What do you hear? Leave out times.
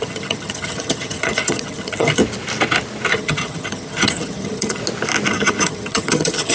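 Hobby knife blade cutting and shaving a small wooden bird carving in quick short strokes: dry scraping and clicking of the blade in the wood. The cutting comes in two spells.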